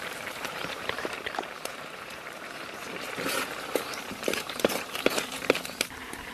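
Heart of palm simmering in coconut cream in a pan over a wood fire: steady bubbling with irregular pops and crackles, busiest in the second half. A wooden spatula stirs through the mixture.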